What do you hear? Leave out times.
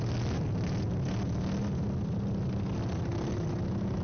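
Side-by-side utility vehicle (UTV) engine running close by, a steady drone whose pitch rises and falls a little as the vehicles are driven through shallow water and mud, with brief stretches of hiss.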